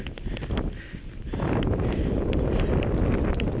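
Wind rushing over the microphone of a camera carried downhill on skis, with the scrape of skis sliding on snow; the rumble grows louder about one and a half seconds in. Scattered light ticks sound over it.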